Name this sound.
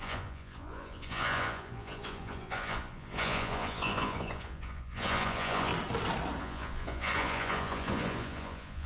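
clatter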